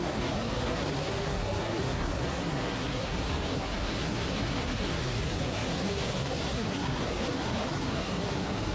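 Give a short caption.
Strong wind and sea surf: a steady rushing noise, with wind buffeting the microphone and waves breaking.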